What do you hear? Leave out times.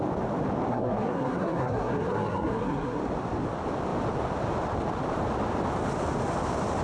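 Steady wind rush on an action camera's microphone, with the runners of a sport luge running over packed snow, as the luge descends at about 30 to 37 km/h.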